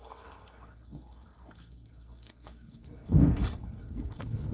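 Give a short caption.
A person chewing and biting food close to the microphone, with small crunches and mouth clicks.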